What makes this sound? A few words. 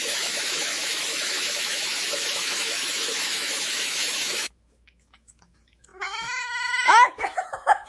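cat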